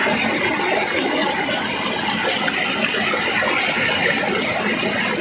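Spring water running steadily over rocks, stirred by a hand clearing leaves from the spring's intake.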